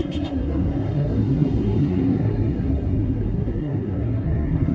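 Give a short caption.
Procession of farm tractors driving past one after another, their diesel engines making a steady low rumble.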